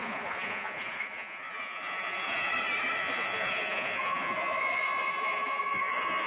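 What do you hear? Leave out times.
An air horn sounding in groups of short, steady, single-pitch blasts.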